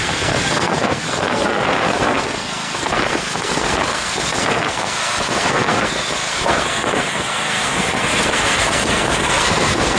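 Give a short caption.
Husqvarna riding lawn mower's Kohler Courage 597cc gas engine running as the mower drives across rough ground, with uneven, gusty noise and irregular rattles over it.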